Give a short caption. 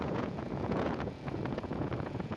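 Zanella ZR 250 LT dual-sport motorcycle's single-cylinder engine running as it is ridden along a dirt road, its note dropping and rising a few times. Wind buffets the microphone throughout.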